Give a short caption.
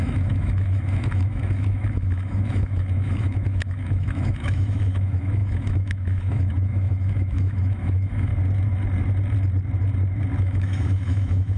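Steady, muffled low rumble of a bicycle rolling over wet city pavement, picked up through a GoPro camera mounted on the seat post: tyre noise and road vibration carried through the frame.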